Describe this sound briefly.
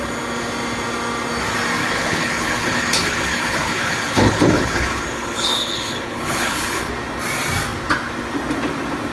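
Mazak VTC-16B vertical machining center running with a steady hum.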